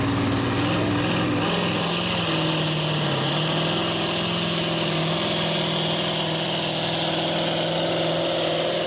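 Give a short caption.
Diesel engine of a pulling tractor running flat out under heavy load as it drags a weight-transfer sled, sending out thick black smoke.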